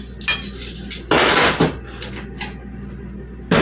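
Metal measuring spoons and utensils clinking against a glass mixing bowl as vanilla is measured in: a series of separate clinks, a short clattering rattle about one and a half seconds in, and a sharp clink near the end.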